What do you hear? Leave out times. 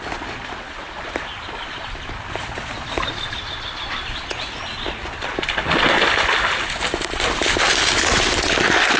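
A black Labrador–Belgian Shepherd mix dog splashing and wading through a shallow stream, over the steady trickle of the running water.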